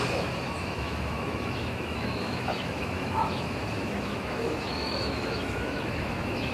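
Evening outdoor ambience: a steady high insect drone with short, repeated higher trills, over a low, even rumble.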